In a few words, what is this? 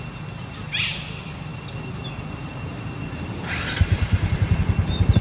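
motorcycle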